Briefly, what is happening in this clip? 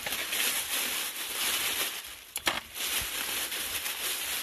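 Thin clear plastic bags crinkling and rustling as they are handled and opened.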